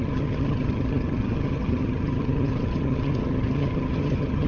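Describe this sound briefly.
A fishing boat's outboard motor running steadily under way, a constant low drone.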